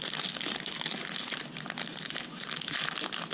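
Foil wrapper of a Panini Prizm trading-card pack crinkling and crackling as it is handled in the hands.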